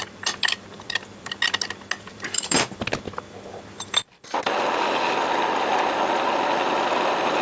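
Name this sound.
metal lathe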